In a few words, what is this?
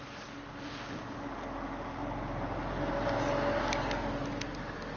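camera handling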